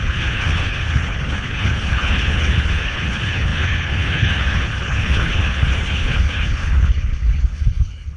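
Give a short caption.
Skis hissing and scraping over snow at speed, with wind rumbling on the helmet camera's microphone.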